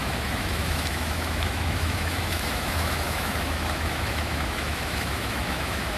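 Fountain water jets splashing steadily into a shallow pool, a continuous rushing hiss with a low rumble underneath. The sound starts a moment in and cuts off abruptly near the end.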